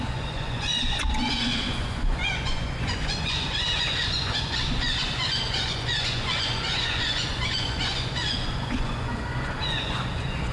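A dense run of short, high-pitched animal chirps and squeaks, many overlapping calls with no pause, over a steady low rumble, with a couple of sharp clicks near the start.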